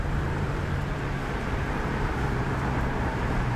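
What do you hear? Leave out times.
Street traffic on a city avenue.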